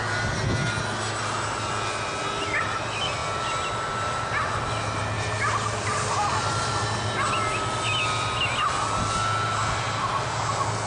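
Brushless outrunner motor (3D Hobby Shop Omega 1030Kv) turning a 12x6 electric propeller on a small RC aerobatic plane in flight, a thin whine that shifts up and down in pitch with the throttle.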